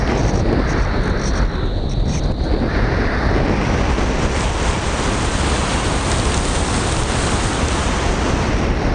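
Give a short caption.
Phoenix 2000 RC glider's electric motor and propeller running at a steady pitch.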